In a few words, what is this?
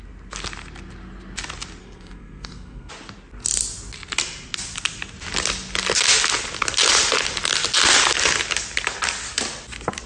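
plastic bag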